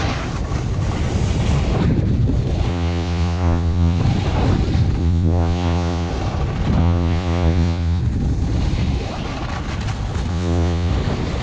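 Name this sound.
wind noise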